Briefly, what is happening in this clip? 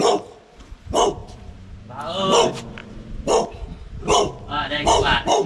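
A small dog barking at an unfamiliar visitor.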